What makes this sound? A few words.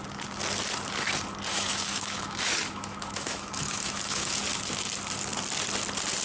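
plastic packaging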